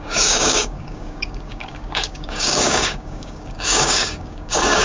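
Tomato spaghetti noodles being slurped in from chopsticks: four short, noisy sucks about a second apart.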